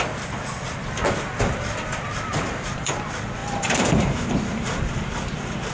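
A few scattered light clicks and knocks of steel rebar and tie wire as the stair reinforcement mesh is tied by hand, over steady low background noise; the loudest knock comes about two-thirds of the way in.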